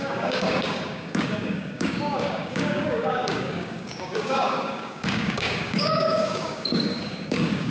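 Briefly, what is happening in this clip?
Basketball being dribbled and bounced on a wooden gym floor with repeated sharp thuds, and sneakers squeaking in short high chirps. Players call out to each other now and then, in a large hall.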